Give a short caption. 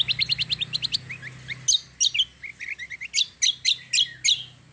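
Caged kecial kombo songbird singing in bursts of very rapid rolling trills and sharp chirps, with short pauses between phrases.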